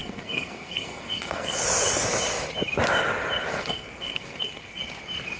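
Footsteps and rustling through leaf litter and bamboo undergrowth, with irregular knocks and two louder bursts of rustling near the middle. A faint high chirp repeats steadily, about two to three times a second, throughout.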